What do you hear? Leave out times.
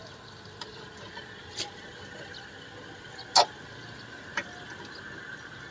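Scattered metallic clicks and taps from hand tools working on a rear drum brake's wheel cylinder and its brake-pipe fitting, over a steady background hum.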